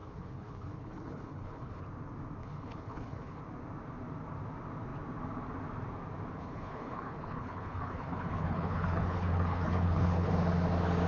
Soundscapes > Urban
Where I live, we're close to nature. The magnificent soundscape that's in reach is appealing and unique. The downside of this situation is that the local population is concentrated along one central road that follows the coast. Most times, it's almost impossible to record nature without the rumble of a distant car. This recording is just a raw representation of the noise pollution. The first vehicle is on a faster road more distant than the road I'm standing on. A second vehicle is passing on the dirt road I'm on. The third vehicle is on the same road as the first one. Tascam DR-60 RodeNTG3